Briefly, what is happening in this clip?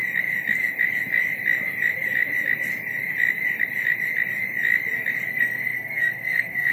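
A chorus of crickets chirping, a continuous, finely pulsing trill.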